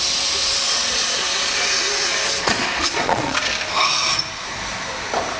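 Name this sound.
vacuum cleaner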